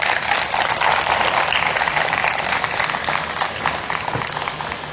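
Audience applauding, fading gradually.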